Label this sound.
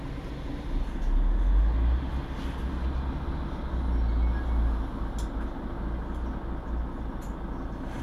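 bus engine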